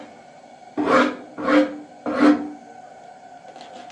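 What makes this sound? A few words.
scraping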